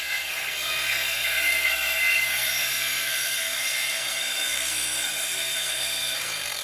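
An electric power tool cutting wood: a steady high-pitched motor whine over a dense rasp. Near the end the whine drops in pitch and fades as the tool spins down.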